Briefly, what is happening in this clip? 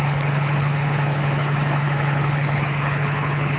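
Diesel engine of a loaded heavy truck running steadily, heard from inside the cab.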